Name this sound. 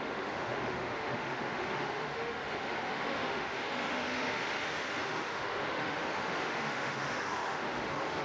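siren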